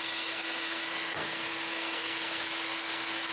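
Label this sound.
biscuit joiner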